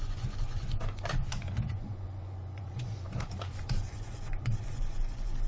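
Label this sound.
computer keyboard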